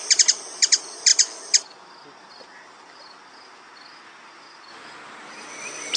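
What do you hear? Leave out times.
Ruby-throated hummingbird chip calls.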